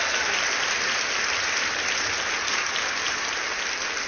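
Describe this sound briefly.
Crowd applause, a dense steady clapping.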